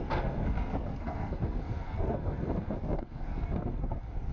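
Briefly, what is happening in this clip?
Hitachi Zaxis 670H hydraulic excavator working: its diesel engine runs hard under hydraulic load, with clanks of the bucket and the clatter of dirt and rock dropping into a steel tipper body.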